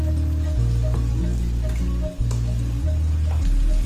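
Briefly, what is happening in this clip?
Onions frying in butter sizzle gently in a small kadai while a spoon stirs a thick wheat-and-rice porridge in a steel pot.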